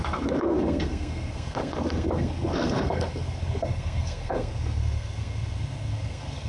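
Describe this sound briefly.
A fox and a cat moving on a board right by the microphone.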